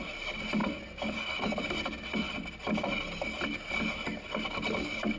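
Free-float quad rail being turned by hand to tighten it onto an AR-15 upper's barrel nut threads: irregular small metal scrapes and clicks as the rail rotates and is handled.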